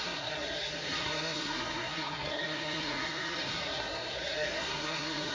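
Shapeoko CNC router's spindle running steadily with a high whine while its end mill cuts a pocket into a wooden block; the pitch dips briefly about two seconds in.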